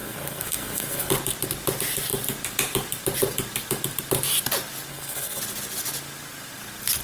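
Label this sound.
paper taps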